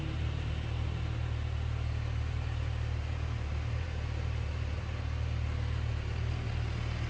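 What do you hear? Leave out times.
2024 Kawasaki ZX-6R's 636 cc inline-four engine idling steadily through its stock exhaust.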